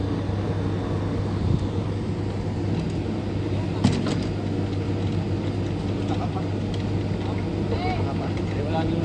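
A steady, low engine hum runs throughout. About four seconds in there is a brief knock, and faint voices can be heard near the end.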